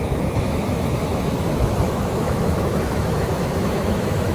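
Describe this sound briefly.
Steady rushing of creek water tumbling over rock riffles, cascades and a small waterfall. Its tone shifts slightly a few times.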